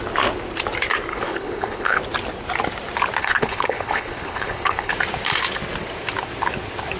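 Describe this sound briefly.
A spaniel crunching through a raw chicken foot, its teeth cracking the small bones in irregular sharp crunches between wetter chewing.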